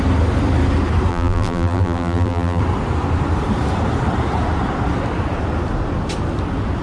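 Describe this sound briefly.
Road traffic at a street intersection: cars passing over a steady low rumble.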